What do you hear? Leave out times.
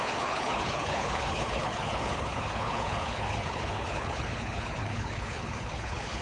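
Heavy diesel truck engine idling: a steady low rumble under a broad hiss.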